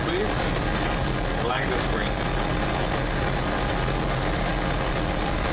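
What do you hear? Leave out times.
Steady, loud cockpit noise of a Boeing 777 flight simulator: a constant rush with a low rumble, the simulated engine and airflow sound of the airliner in flight, with a thin high whine running over it.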